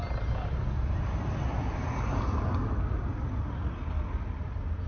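Steady low rumble of a slowly moving car heard from inside the cabin, with a broader rushing swell around the middle.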